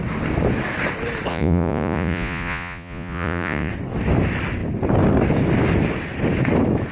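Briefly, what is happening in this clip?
Wind buffeting a phone's microphone together with snowblades sliding and scraping over snow during a downhill run, a loud rushing noise that rises and falls in surges.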